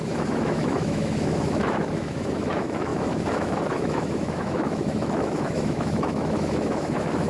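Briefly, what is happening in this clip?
Wind buffeting the microphone and water rushing over the steady low hum of a boat engine.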